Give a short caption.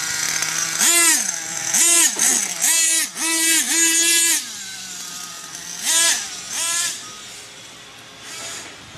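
Small RC car engine idling with a steady buzz and revving in quick, repeated throttle blips, each a sharp rise and fall in pitch.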